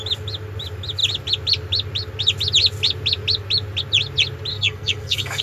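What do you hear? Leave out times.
Newly hatched chicks peeping.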